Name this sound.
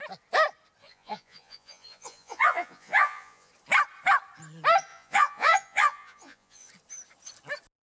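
dog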